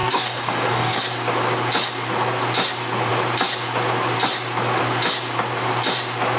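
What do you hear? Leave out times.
A lathe facing a cast iron bracket in an interrupted cut.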